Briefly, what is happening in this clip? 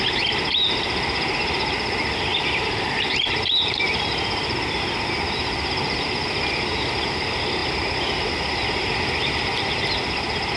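Short bird chirps in small clusters at irregular intervals, over a steady outdoor background hiss with a faint continuous high insect-like tone.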